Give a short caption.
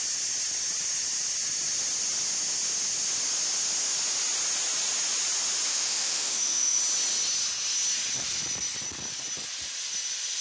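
Engine-driven machine running with a loud airy hiss.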